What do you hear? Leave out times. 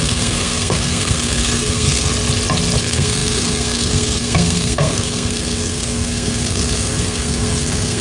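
Chopped onions frying in oil in a pot: a faint, steady sizzle with scattered light knocks of a wooden spoon stirring them.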